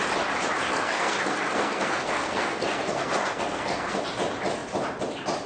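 Audience applauding, many hands clapping at once, dying away just before the end.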